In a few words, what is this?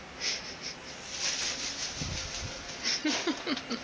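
cockatoo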